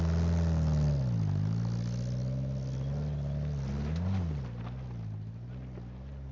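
Dutton Melos kit car's 1598cc engine revving hard as it climbs a steep, rocky trials hill. The revs dip about a second in, blip up sharply around three and a half seconds in, then settle at a steadier pull.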